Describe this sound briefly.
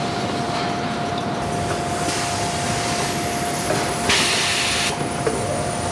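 Industrial steam iron pressing a coat: short bursts of steam hiss, three of them, over a steady rushing hiss from the pressing equipment, with a faint steady whine.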